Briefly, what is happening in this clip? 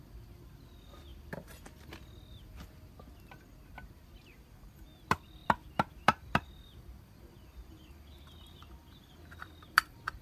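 Crinkling and crackling of a small plastic packet being torn open.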